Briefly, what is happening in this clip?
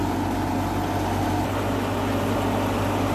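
Tractor-driven wheat thresher running: the Belarus tractor's diesel engine runs steadily under load through the drive shaft, with the thresher's drum, flywheel and belts whirring.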